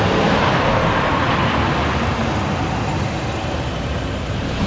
Wil, Switzerland - Street sounds and 8am church bell
Wil waking up on a Sunday morning. Cars passing, mopeds and the 8am church bell.